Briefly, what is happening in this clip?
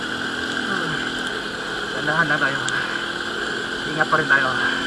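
Euro Rapido 110's small single-cylinder engine running at a steady cruise on a wet road, under wind and spray noise on a helmet-mounted microphone.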